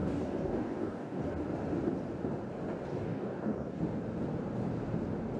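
Articulated tram pulling out of an underground station and running off down the tunnel: a steady, low noise of wheels on rail. A whine rises in near the end.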